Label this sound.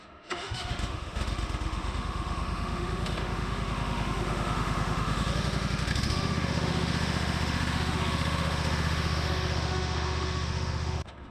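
lawn mower engine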